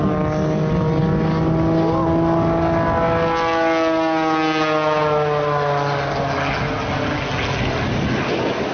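Single-engine aerobatic propeller plane in a dive, its engine and propeller making a steady tone that slowly drops in pitch. The tone fades near the end under a rushing noise.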